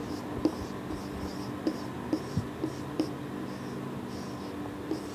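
Marker writing on a whiteboard: faint, short, high scratchy strokes with light taps as the letters are formed, dying away near the end.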